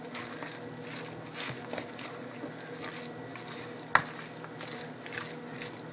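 A plastic spoon stirring tuna salad with mayonnaise in a plastic container: soft wet scraping and squishing, with one sharp tap a little past halfway.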